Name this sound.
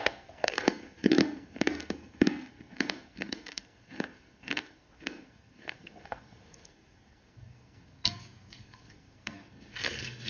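chewing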